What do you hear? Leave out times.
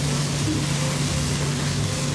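Butter sizzling in a hot sauté pan of chopped vegetables as it is stirred with a silicone spatula, melting down as the fat for a roux.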